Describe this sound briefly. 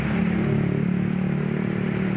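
Small waterfall pouring over a stone wall into a pool: a steady rush of splashing water.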